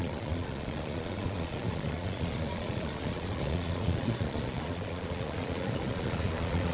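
Steady rushing noise of rain and floodwater on a waterlogged street, heaviest at the low end, with no single distinct event.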